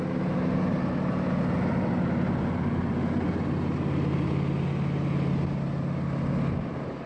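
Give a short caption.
Diesel engine of a Grove rough-terrain crane running.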